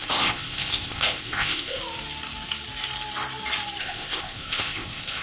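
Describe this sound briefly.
Steel spoon stirring and tossing saucy baby corn Manchurian in a nonstick kadai over the heat: frequent scrapes and clacks of the spoon on the pan over a steady sizzle.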